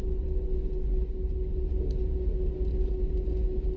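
Airbus A319 cabin noise with the aircraft on the ground: a steady engine hum holding one constant tone over a low rumble.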